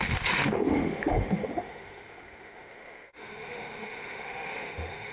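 Water splashing and rushing over the camera as the towed inner tube flips, loud for about two seconds. Then it drops to a steady, muffled underwater hush as the camera goes under.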